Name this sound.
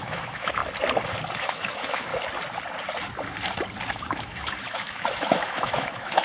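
splashing water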